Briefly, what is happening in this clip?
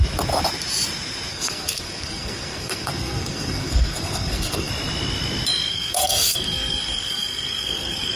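Night insects calling in forest: one steady high-pitched trill throughout.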